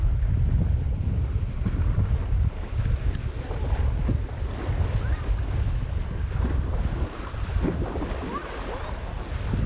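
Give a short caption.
Wind noise on the microphone over water rushing and splashing along a windsurf board's hull as it sails fast through the chop, steady throughout.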